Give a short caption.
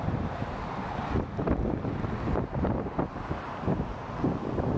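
Wind buffeting the microphone during a bicycle ride, over a steady wash of passing car traffic.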